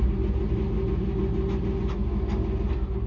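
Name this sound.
engine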